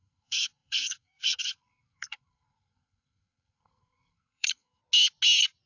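Caged black francolin calling: two phrases of short, harsh, grating notes. The first has about six notes; the second, louder, starts a couple of seconds after the first ends and has about five.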